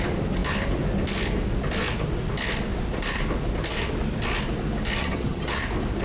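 Socket ratchet clicking in short bursts, about three every two seconds, as its handle is swung back and forth to cut threads with a half-inch-20 tap. The ratchet's back is centred on the lathe tailstock.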